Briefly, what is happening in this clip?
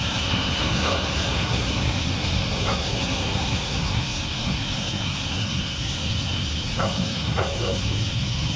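Steady high-pitched buzzing chorus of evening insects.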